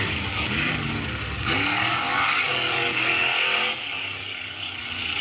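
Modified pickup truck's engine revving in quick rising-and-falling throttle blips, then held at high revs for about two seconds and backing off about four seconds in.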